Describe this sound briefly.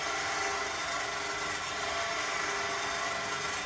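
Electric winch motor running under load with a steady whine, powered by a small motorcycle battery, winding in cable to hoist a steel dump box.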